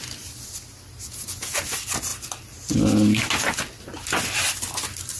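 Paper and plastic packaging rustling and crinkling as the contents of a motherboard box are handled: a run of quick rustles and clicks from about a second in. Around two and a half seconds in there is a brief low vocal sound.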